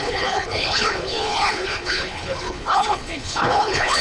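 Excited voices of a small group, high child-like voices among them, chattering and babbling without clear words, with two short louder exclamations near the end.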